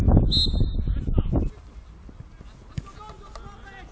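Wind buffeting the microphone over players' shouts on a football pitch, with a referee's whistle blown once about half a second in, lasting about half a second. The sound then drops suddenly to quieter field noise with distant shouts and a single thump, like a ball being kicked, about three seconds in.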